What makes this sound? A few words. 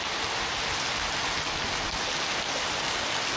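rain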